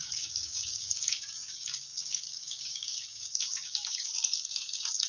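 Oil sizzling steadily with small crackles around chicken seekh kebabs shallow-frying on skewers in a flat pan.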